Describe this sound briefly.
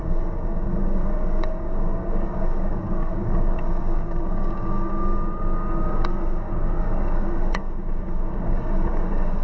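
A car driving along a road: steady engine and road noise, the engine pitch rising gently a few times, with a few sharp clicks.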